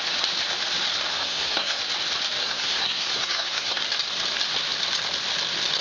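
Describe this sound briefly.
Homemade ball mill running: a rotating plastic bucket with heavy shot puts and glass marbles tumbling inside, grinding charcoal, making a steady, dense rattle of many small clicks.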